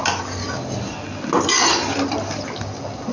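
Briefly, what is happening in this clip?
Steel ladle stirring chicken curry in a metal pot, scraping and clinking against the pot's sides and bottom. There are a few short clatters.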